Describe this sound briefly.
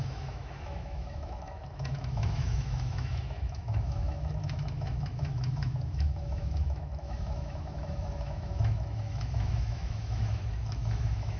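Man-made volcano show erupting: a deep, continuous rumble that swells and eases, with the rushing noise of its gas flame jets.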